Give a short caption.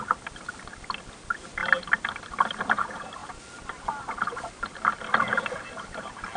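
Double-bladed kayak paddle strokes, dipping into the sea on alternate sides.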